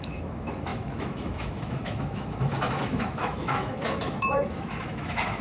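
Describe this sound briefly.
Chopsticks clicking and clinking against a glazed ceramic bowl as food is picked from it and the bowl is handled.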